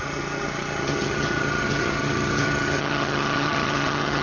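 DJI Matrice 210 quadcopter hovering on a tether, its propellers making a steady whine. The sound jumps louder about three seconds in, where the drone is heard up close.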